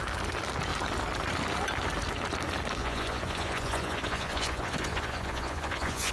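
A large aluminium pot of soup simmering, with a steady bubbling hiss and scattered small pops. Near the end, a metal ladle clatters against the pot.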